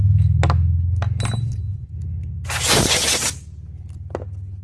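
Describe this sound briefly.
A few sharp metal clinks in a steel milling vise.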